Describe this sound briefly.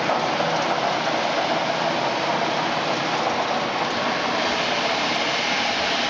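Vibrating deoiling machine running: a spring-mounted stainless-steel perforated screen shaking, with fried snack sticks rattling across the mesh in a steady, dense rattle.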